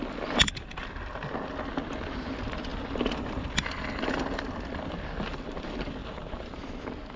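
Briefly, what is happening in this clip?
Mountain bike riding over a dirt forest track: a continuous rolling rumble of knobby tyres on loose dirt, with the frame and drivetrain rattling and scattered clicks. A sharp knock.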